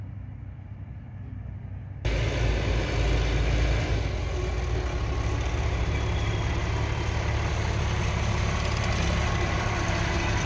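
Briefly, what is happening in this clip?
Massey Ferguson 4270 tractor's diesel engine running loud and close while its front loader lifts and dumps a bucket of compost into a trailer.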